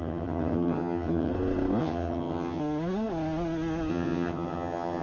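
KTM 150 SX two-stroke single-cylinder dirt bike engine revving under the rider's throttle: the revs sag near the start, climb steeply about one and a half seconds in, drop back, hold steady, then dip and rise again near the end.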